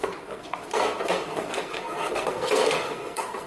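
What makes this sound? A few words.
computer parts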